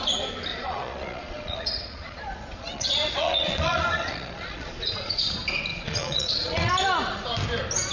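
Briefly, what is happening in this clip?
Basketball game in a gym: a ball bouncing on the hardwood court amid voices of players and spectators calling out, echoing in the large hall.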